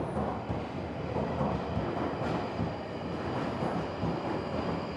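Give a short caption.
London Underground tube train running into the platform, a steady loud rumble of wheels and carriages.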